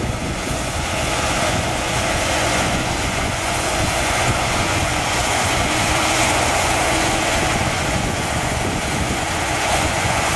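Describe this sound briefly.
Claas Lexion 450 combine harvester working through standing wheat: a steady drone of its diesel engine and threshing machinery running under load, with a constant hum.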